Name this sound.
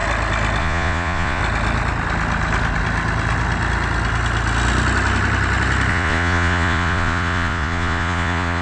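tractor engine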